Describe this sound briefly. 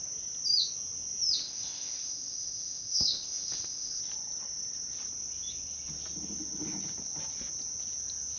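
Steady high-pitched insect drone.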